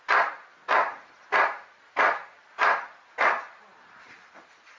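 Hammer striking old wooden roof boards: seven evenly spaced blows about two-thirds of a second apart, stopping about three and a half seconds in, followed by faint taps and scraping on the planks.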